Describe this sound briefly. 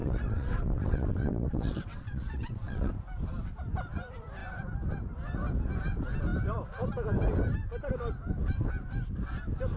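A flock of geese honking, many calls overlapping without a break, over heavy wind noise on the microphone.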